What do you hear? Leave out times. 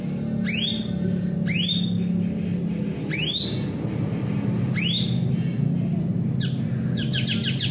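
White-rumped shama singing.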